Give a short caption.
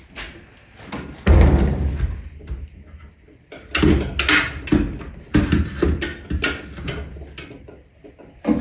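Household items, a blender and a steam iron among them, being set down and moved about on a tiled kitchen counter: a series of irregular knocks, clatters and thuds.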